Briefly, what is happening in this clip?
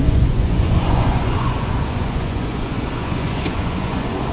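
Steady low rumble of engine and road noise inside a moving car's cabin, with a few gentle swells.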